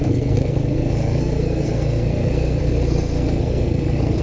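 Single-cylinder 125cc motorcycle engine running steadily under way, heard from the rider's seat, with wind noise on the microphone.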